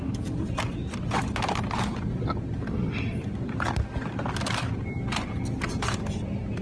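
Scattered clicks and taps of blister-packed toy cars being handled on metal store peg hooks, with one sharp knock about halfway through, over a steady low hum.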